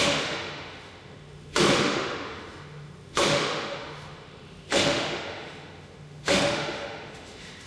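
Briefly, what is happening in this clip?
A forearm striking a 'Kamerton Shilova' makiwara (striking post) in forearm-conditioning drills.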